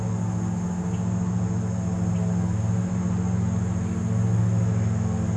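Steady high-pitched insect chirring over a low, steady engine-like drone.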